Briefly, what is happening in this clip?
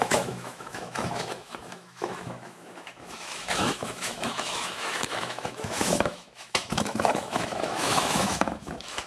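Cardboard box and crumpled scrap packing paper being handled and pulled about, with a run of rustling and crinkling and frequent small knocks of cardboard.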